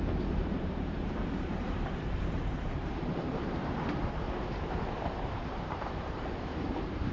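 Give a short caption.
Hummer H3 driving up a rocky dirt road: a steady rumble of tyres on gravel and engine.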